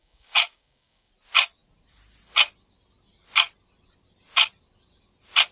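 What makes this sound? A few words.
clock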